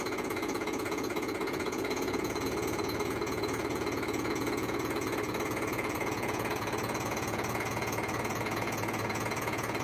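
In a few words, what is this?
tractor engine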